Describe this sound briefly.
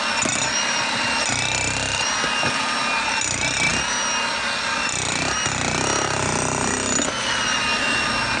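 Hilti TE 1000-AVR electric demolition breaker hammering its chisel into stony ground and rock, with a high whine over the rapid blows. It runs in long stretches broken by a few brief pauses.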